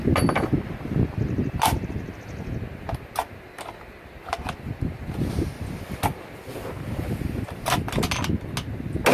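Sharp metallic clicks and clacks from an AR-style pistol being worked and reloaded by hand after a suppressed shot, with one loud clack near the end and a strong one about one and a half seconds in.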